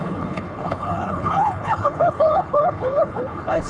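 A high-pitched voice making short, wordless sounds that rise and fall, from about a second in until near the end.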